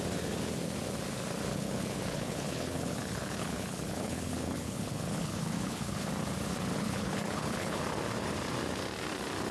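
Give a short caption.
Several flathead-engined racing go-karts running together at pace speed before the green flag: a steady, droning engine note that swells a little as the pack passes.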